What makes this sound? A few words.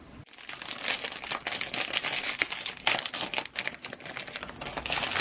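plastic wrapper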